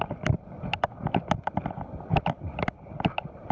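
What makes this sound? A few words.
footsteps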